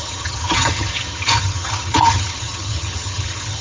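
Tempering of dried red chillies, cumin, mustard seeds and dals sizzling in shallow hot oil in a kadai as a steady hiss, frying on toward brown. A few sharp clicks of a spoon stirring come in the first half, the loudest just past two seconds in.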